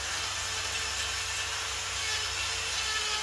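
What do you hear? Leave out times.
Electric die grinder with a carving burr cutting into wood.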